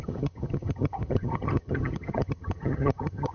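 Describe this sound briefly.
Underwater sound of red-bellied piranhas feeding in a frenzy: rapid, irregular clicks and snaps over gurgling water.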